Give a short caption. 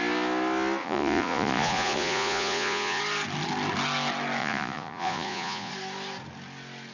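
Lotus-built 5.7-litre LT5 32-valve V8 of an Opel Kadett C Coupé hillclimb car at full race pace, its pitch climbing and dropping back sharply again and again through gearshifts and lifts for corners.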